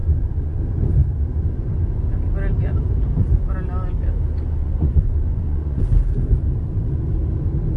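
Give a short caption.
Steady low road and engine noise inside a moving car's cabin, with a faint voice briefly in the background.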